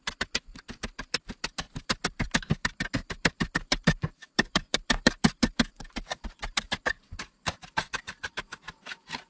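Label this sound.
digging tool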